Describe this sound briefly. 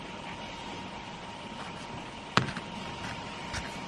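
A small wooden die knocking on a tabletop.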